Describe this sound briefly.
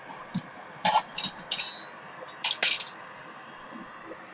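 Scattered light clicks, taps and scrapes of hands handling parts and wiring inside a disk drive's case, over a faint steady background hiss.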